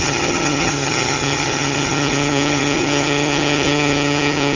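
Electric countertop blender motor running steadily at full speed, blending frozen strawberry pieces, sugar and milk into a milkshake.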